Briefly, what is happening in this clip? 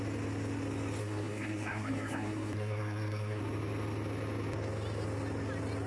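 A dredging vessel's engine running steadily.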